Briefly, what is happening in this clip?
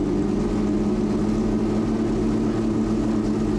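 Homemade naturally aspirated V12 race engine running at a steady pitch.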